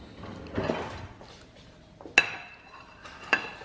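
Two sharp metallic clinks about a second apart, the first the louder: a kitchen knife knocking against the metal base of a cake tin.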